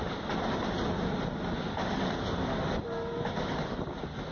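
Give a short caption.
Moving passenger train heard from on board: a steady running rumble with wheels clacking over the rails.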